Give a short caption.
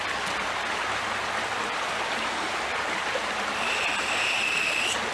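Steady rushing of a small creek flowing.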